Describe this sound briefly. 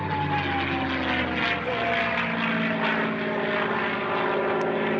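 P-51 Mustang's V-12 piston engine and propeller as the aircraft makes low passes.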